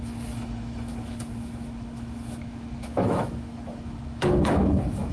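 Brush and metal panel of a commercial dryer's lint compartment being knocked about during cleaning: quiet scraping, then two louder metallic clatters about two and a half and four seconds in, over a steady low hum.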